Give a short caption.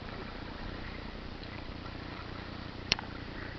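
Kayak under way, heard through a hull-mounted camera: a steady low hum with a few sharp clicks.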